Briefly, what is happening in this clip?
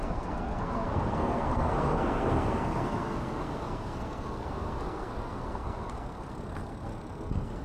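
City road traffic heard from a bicycle: a steady road hum.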